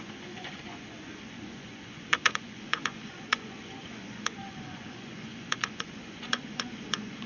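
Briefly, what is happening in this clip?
Irregular sharp clicks, about sixteen, some in quick pairs or threes, over a low steady background murmur.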